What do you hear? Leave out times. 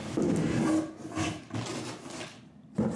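Cardboard box being opened and a lampshade unpacked: a run of sharp knocks, thumps and rustles of packaging being handled.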